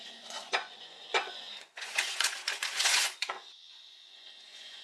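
Tea being made: a teaspoon and tin clinking against ceramic mugs, two sharp clinks about half a second apart, then a second and a half of quick clattering as the tea is stirred.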